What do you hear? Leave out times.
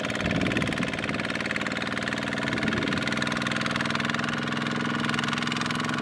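Kubota RT155 walking tractor's single-cylinder diesel engine running steadily under load, hauling a trailer of rice sacks through mud.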